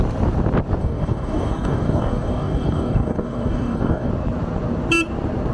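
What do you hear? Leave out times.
Royal Enfield Hunter 350's single-cylinder engine running under way through its stock exhaust, steady throughout. Three short horn beeps from traffic sound over it.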